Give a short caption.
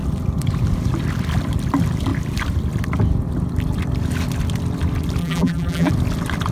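Water trickling and splashing as a fishing net is worked over the side of a small boat, with small clicks throughout over a steady low rumble.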